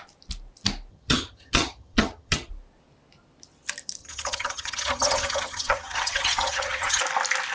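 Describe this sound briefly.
A series of sharp knife strokes on a wooden cutting board, ending in a quick run of cuts, as a block of tofu is cut.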